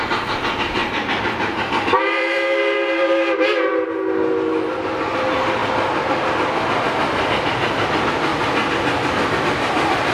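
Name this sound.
steam locomotive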